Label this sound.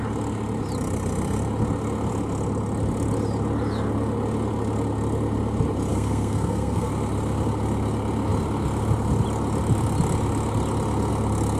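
tractor engine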